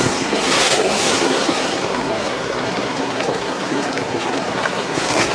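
Steady rush of a trout stream's flowing water, with a brief louder swell about half a second in and a few faint ticks near the end.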